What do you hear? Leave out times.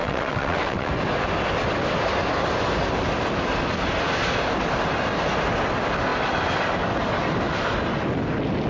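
Freight train flatcars rolling past close by: a loud, steady rumble with the clatter of steel wheels on the rails.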